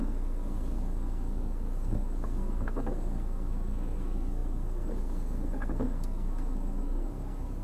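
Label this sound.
windscreen wiper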